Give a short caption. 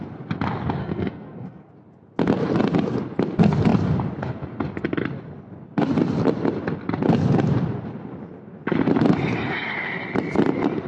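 Aerial firework shells bursting in rapid succession, each bang trailing off in a rumbling echo.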